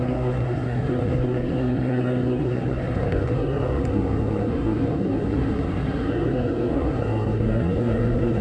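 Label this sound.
ATV engine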